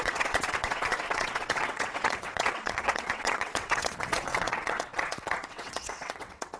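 Audience applauding, dense clapping that thins out and fades away toward the end.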